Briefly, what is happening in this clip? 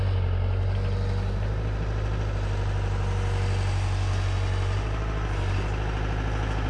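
Diesel engine of a Ditch Witch JT922 horizontal directional drill running steadily at idle.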